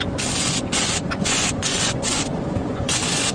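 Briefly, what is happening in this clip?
MIG welder laying short tack welds on a steel box-tube frame rail.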